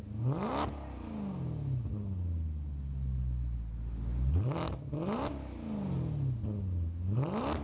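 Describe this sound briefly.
2009 Maserati Quattroporte S's Ferrari-derived 4.7-litre V8, heard at its quad exhaust tips, being blipped repeatedly from idle. The revs climb sharply and fall straight back, about a dozen times, with one slower, longer rev late on.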